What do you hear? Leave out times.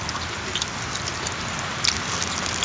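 Tofu pieces frying in a wide pan of hot oil: a steady sizzle with scattered small crackles and pops.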